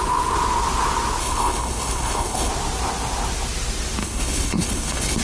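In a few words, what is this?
breathing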